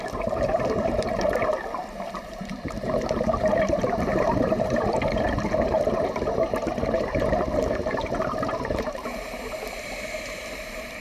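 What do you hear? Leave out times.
Scuba diver breathing through a regulator underwater.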